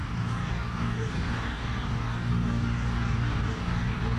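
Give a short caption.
Emergency-scene street noise.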